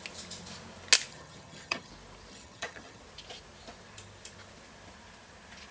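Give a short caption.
Finger-pump spray bottles of Distress Oxide ink misting onto card.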